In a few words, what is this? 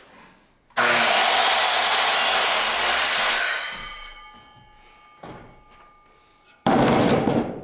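power saw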